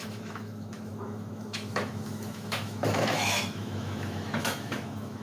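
Salad being dished out with a serving utensil: irregular clinks, knocks and scrapes against a plastic mixing bowl and a glass serving bowl as the shredded cabbage and crunchy ramen-noodle coleslaw is scooped across.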